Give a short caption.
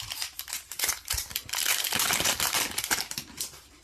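2023-24 Upper Deck MVP hockey card pack wrapper being torn open and crinkled.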